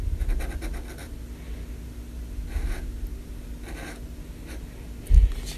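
Felt-tip Sharpie marker scratching on paper in short strokes while a stem and leaf are drawn. There is a low thump at the start and a louder one about five seconds in.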